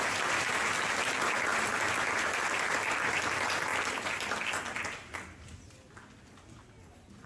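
Audience applauding in an auditorium, a dense clatter of many hands that dies away about five and a half seconds in.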